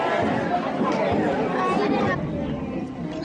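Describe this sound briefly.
Crowd chatter: many voices of the watching audience talking over one another in a large room.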